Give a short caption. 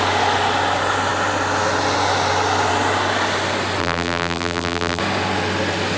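Terex TC35 mini excavator's diesel engine running steadily as the operator swings the upper structure and moves the boom and bucket.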